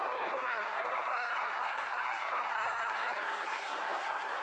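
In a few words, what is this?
turboprop aircraft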